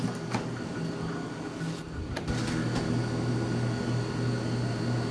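Refrigerator freezer running with a steady low hum; the freezer door opens with a few clicks about one and a half seconds in, and the hum is louder after that. The fan runs smoothly with no rattle, a sign that the ice that had built up around the freezer fan has been cleared.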